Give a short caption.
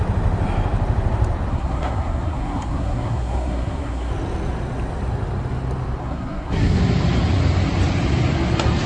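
Steady engine and road-traffic noise with a low hum.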